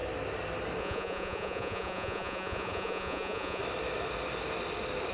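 Radio-controlled scale model Fendt 1050 tractor running steadily with a constant engine-like drone as it pulls a plough through soil.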